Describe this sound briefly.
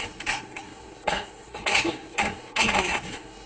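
CNC metal spinning machine running as its roller forms a metal reflector on the spinning mandrel, a steady mechanical din with a held whine from the metal.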